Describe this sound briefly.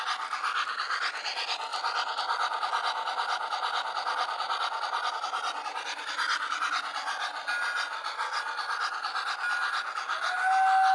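O-gauge model trains running on the layout's track, a steady rolling rattle.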